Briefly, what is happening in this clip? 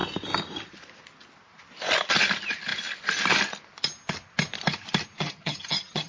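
A hammer chipping old mortar off bricks: groups of sharp strikes.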